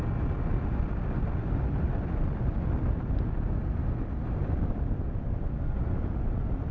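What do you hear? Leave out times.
Honda NS250R's two-stroke V-twin engine running under way at a steady pitch, mixed with wind rushing over the microphone.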